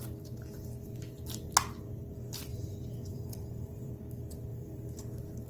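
Green slime squished and stretched between the hands, giving scattered small wet clicks and pops, with one sharper click about one and a half seconds in. A steady low hum runs underneath.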